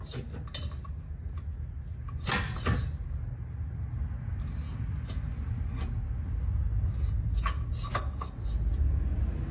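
Scattered metallic clicks and clinks of an oil filter wrench being worked to tighten a new oil filter, the loudest a pair of sharp clinks about two and a half seconds in, over a low steady hum.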